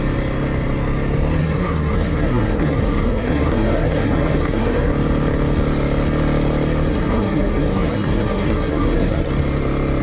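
Off-road vehicle's engine running steadily under load as it climbs a rutted dirt track, a constant even drone with road noise.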